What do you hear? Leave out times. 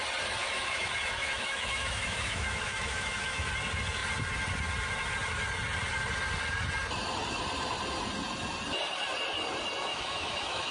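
Battery-powered ION electric ice auger drilling through river ice: a steady motor whine with a low rumble under it, shifting in tone a couple of times as the bit cuts down.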